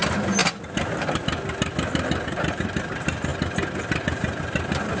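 Belt-driven antique John Deere stationary hay press running under load, its mechanism clattering and knocking rapidly over the steady chugging of the engine that drives the belt.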